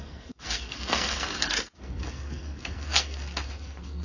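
Crisp deep-fried bhatura bread torn apart by hand: a crackling, crinkling tear from about half a second in to about two seconds, then scattered crisp crackles as the bread is handled and eaten.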